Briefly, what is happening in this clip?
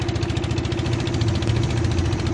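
Wooden fishing boat's engine running steadily under way, heard from on board, with a rapid, even beat.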